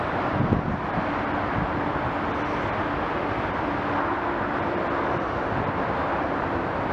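Steady distant engine noise from heavy machinery or traffic, with a faint hum that comes and goes and a light knock about half a second in.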